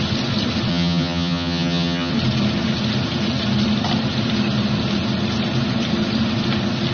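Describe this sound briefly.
Stir-frying in a steel wok: pork and wood ear mushrooms sizzling as a spatula scrapes and taps the pan, over a steady low hum.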